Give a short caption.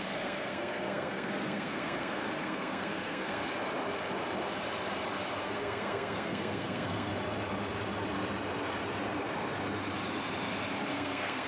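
Colas Rail Class 60 diesel locomotive hauling a train of track maintenance machines.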